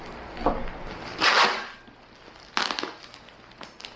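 Plastic parcel wrapping being torn open by hand: packing tape ripping and bubble wrap crinkling, with a loud rip about one and a half seconds in, a sharp crack near three seconds, then light crackles.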